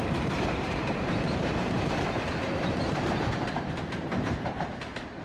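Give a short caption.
Metro-North M8 electric multiple-unit train passing.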